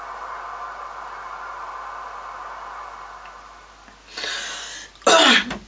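A woman coughs once, short and loud, near the end, just after a softer breathy sound; before that there is only a faint steady background.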